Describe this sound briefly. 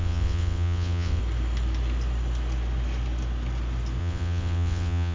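Sound of a model train's diesel locomotives running.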